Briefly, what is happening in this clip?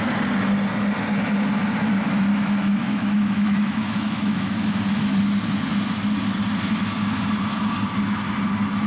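Boeing 777-300ER's twin GE90 jet engines running at low taxi thrust as the airliner taxis: a steady low drone with a rushing hiss and a faint high whine.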